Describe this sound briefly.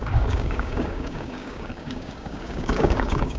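Mountain bike descending a rough dirt trail at speed: tyres crunching over dirt and rocks, with a constant clatter of small knocks from the bike rattling over the bumps. A low rumble of wind buffets the microphone throughout.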